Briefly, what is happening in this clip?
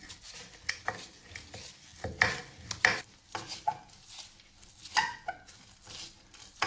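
Slotted wood screws being driven by hand into a wooden board with an antique flat-blade screwdriver.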